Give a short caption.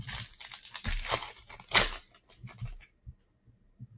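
Cardboard blaster box of trading cards being torn open and its wrapped card packs ripped and crinkled, in irregular bursts of tearing and crackling with quieter handling between.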